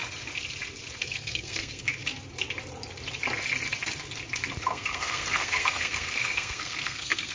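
Whole spices (bay leaves, cinnamon, cardamom, dried red chillies, cumin and black peppercorns) sizzling and crackling steadily in hot oil in a kadai, with the occasional scrape of a spatula.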